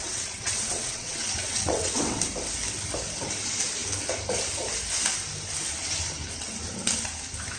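Chopped vegetables sizzling in hot oil in a kadhai while a wooden spatula stirs and scrapes them in irregular strokes.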